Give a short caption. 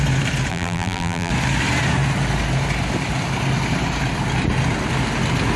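406 small-block Chevy V8 in a box Chevy Caprice revving hard while the rear tires spin and squeal through donuts on a newly fitted posi rear end.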